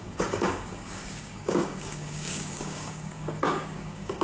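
Cardboard ink cartridge boxes being set down on a wooden table, with about five sharp knocks spread irregularly over four seconds. The loudest knock comes a little past halfway.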